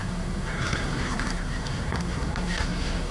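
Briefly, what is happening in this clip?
Plastic pouch of an individually wrapped pickle being handled and opened: scattered sharp crackles of the plastic.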